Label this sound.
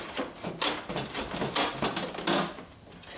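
battery pack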